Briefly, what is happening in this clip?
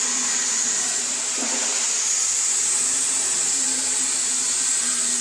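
Maize flour milling machinery running: a loud, steady whirring hiss with a high whine.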